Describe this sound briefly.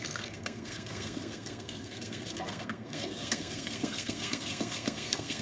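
Wire whisk beating a thin, liquid yogurt-and-cream sorbet mix in a stainless steel bowl: a steady, rapid scraping and clicking of the wires against the metal.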